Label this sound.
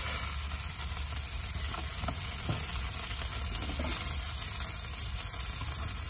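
frying meat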